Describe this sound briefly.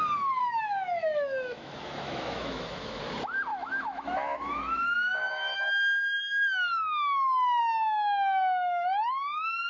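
Ambulance sirens wailing, the pitch rising and falling in slow sweeps.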